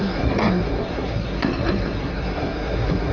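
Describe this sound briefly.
CAT 311F excavator's diesel engine running steadily under hydraulic load.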